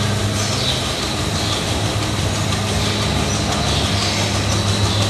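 Milking plant machinery running in the shed: a steady low mechanical hum over a faint hiss.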